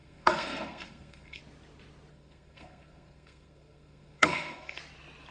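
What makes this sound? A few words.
spoon on pan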